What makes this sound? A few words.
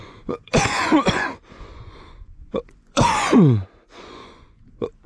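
human cough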